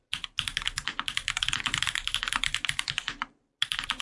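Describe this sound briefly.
Fast typing on a Sangeo 65 custom mechanical keyboard with lubed Durock POM switches (Krytox 205g0), an aluminium plate and GMK keycaps: a dense run of keystroke clacks. The clacks are broken by a few short pauses.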